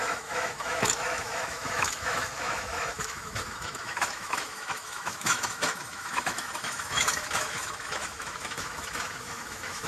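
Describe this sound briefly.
Pedal rail bike's steel wheels rolling along old jointed railroad track: a steady rolling rumble and rattle with irregular sharp clicks and clacks as the wheels cross rail joints and rough spots on the lightly maintained line.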